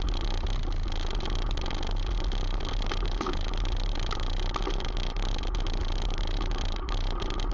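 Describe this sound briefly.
Steady, loud rumble and rattle from a bicycle-handlebar camera shaken over a loose gravel track, with wind rumbling on the microphone.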